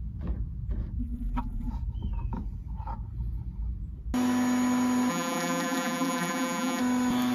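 Light clicks and taps of hands handling the fence and bit of a router table. Then, about four seconds in, the router switches on abruptly and runs with a steady high whine and hiss, fitted with a slot-cutting bit to cut the groove for the base of a mahogany box.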